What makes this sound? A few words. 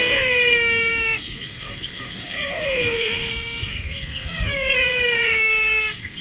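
animal chorus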